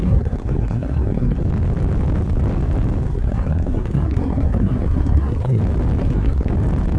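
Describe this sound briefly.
Steady, loud wind rush buffeting the microphone, with the road noise of vehicles travelling at freeway speed.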